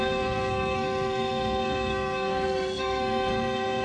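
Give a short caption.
Locomotive's multi-tone air horn sounded in one long, continuous blast.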